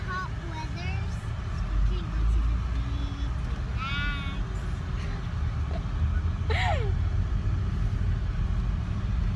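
Steady low road and engine rumble of a moving car, heard from inside the cabin. It is broken by a click at the very start and by two short high-pitched voice sounds about halfway through.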